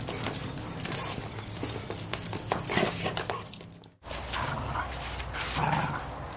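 Dogs in boots scuffing and clicking across concrete. After a sudden break about four seconds in, two dogs play-fight in snow with short whines.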